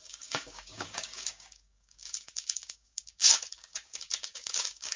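Thin clear plastic sleeve crinkling and tearing as it is pulled open by hand, a run of close crackles with a short lull near two seconds and the loudest crackle about three and a half seconds in.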